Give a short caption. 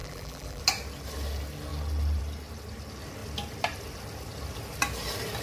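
Metal ladle scooping stew in an aluminium pressure cooker, knocking sharply against the pot a handful of times as the stew is spooned out, over a steady hiss.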